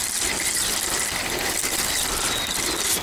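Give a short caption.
Water splashing and trickling.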